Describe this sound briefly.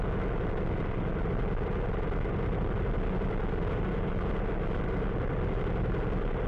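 Allis-Chalmers B tractor's four-cylinder engine running loud and steady at an even speed while the tractor drives along a dirt track.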